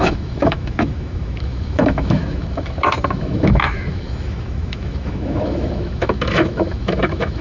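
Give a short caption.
Knocks, clicks and clatter of a van's built-in pull-out kitchen unit being packed away: the drawer tray slid in and shut, and a plastic sink basin handled and set in place.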